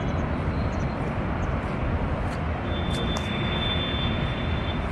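Seaside ambience: a steady rushing noise of sea and wind, heavy in the low rumble.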